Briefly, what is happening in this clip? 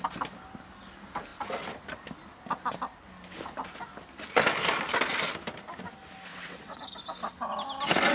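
Black Star chickens clucking, with scattered short clicks and scratches on the patio.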